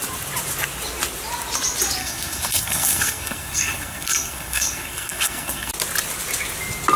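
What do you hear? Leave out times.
A spoon and a small knife scraping and cutting a white bitter gourd by hand, making small scraping clicks.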